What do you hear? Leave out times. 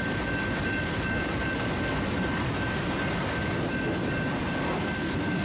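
Freight train of covered hopper and tank cars rolling past at a steady pace: a continuous rumble of steel wheels on rail with light clickety-clack. A thin, steady high-pitched tone sounds over it.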